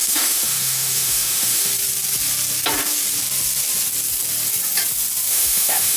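Broccoli, onions and steaks sizzling on a steel flat top griddle while two metal spatulas stir and scrape the vegetables. Several sharp clinks of spatula on steel break through the steady frying hiss, the loudest about three seconds in.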